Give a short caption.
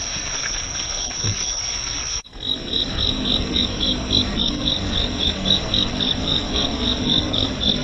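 Night insects chirping, crickets among them: a steady high trill.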